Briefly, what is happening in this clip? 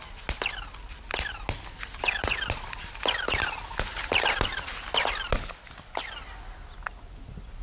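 12-gauge shotgun fire: many sharp shots of varying loudness across the field, some faint and distant.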